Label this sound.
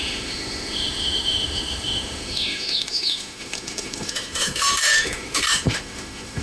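bird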